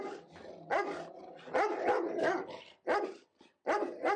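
Large guard dogs, a Rottweiler among them, barking repeatedly: about eight loud barks with short pauses between them, some in quick pairs.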